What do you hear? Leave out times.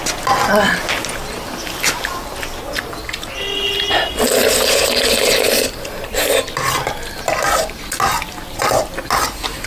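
Metal spoon clinking and scraping against an enamel basin as the last of the broth is scooped up, with loud slurps of hot broth, five or so of them spread through, the last as the basin is tipped up to drink from.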